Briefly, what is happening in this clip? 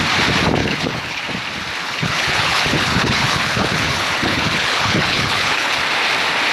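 Heavy rain falling, a steady hiss.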